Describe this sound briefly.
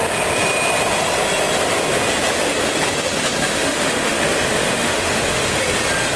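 Freight cars of a mixed freight train rolling past at close range: a steady rumble and clatter of steel wheels on rail joints.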